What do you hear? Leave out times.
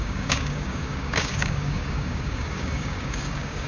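Folded paper airplanes handled on a wooden table: a few short paper crinkles and taps.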